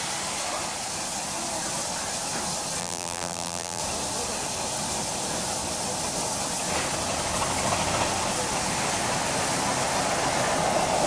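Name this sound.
diesel locomotive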